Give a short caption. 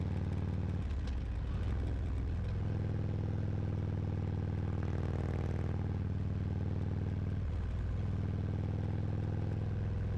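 Motorcycle engine running steadily at road speed while riding, its note dipping briefly a few times.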